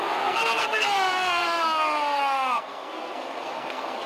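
A male baseball commentator's long, drawn-out shout calling a home run over the right-field wall. It is held for nearly two seconds, sliding slightly down in pitch, over the steady noise of a stadium crowd. The shout breaks off about three seconds in, leaving the crowd noise.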